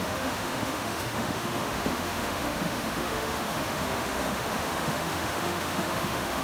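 Floodwater of a swollen, muddy mountain river rushing steadily downstream.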